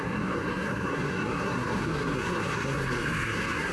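Lifted Chevrolet Silverado's Duramax diesel engine running steadily at low speed as the truck rolls slowly over the microphone.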